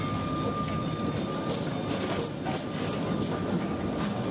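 Electric tram of the Sóller tramway with its wooden carriages rolling past on street rails, wheels clicking over the rail joints, with a thin steady whine.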